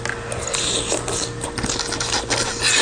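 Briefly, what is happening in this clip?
Close-up eating sounds: chewing and wet mouth noises with light clicks of spoon and fork on plates, and a couple of brief slurps of soup broth.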